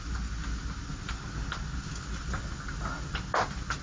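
Stick campfire crackling with scattered small pops, and one sharp, loud snap about three seconds in.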